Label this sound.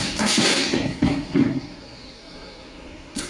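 stripping machine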